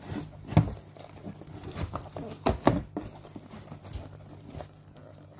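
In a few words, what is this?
packaging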